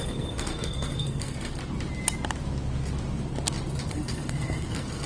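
Montgomery traction elevator car in motion: a steady low rumble and hum of the ride, with a thin high whine that stops about one and a half seconds in and a few sharp clicks a little later.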